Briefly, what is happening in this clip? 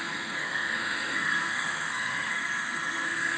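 Built-in electric air pump of an inflatable air mattress running steadily, blowing air in as the mattress inflates: a continuous motor whir with an airy hiss.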